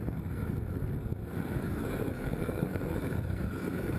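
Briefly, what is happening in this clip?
Electric motor and propeller of a GWS Slow Stick RC airplane running in flight, heard from a camera on the airframe, with wind rushing over the microphone.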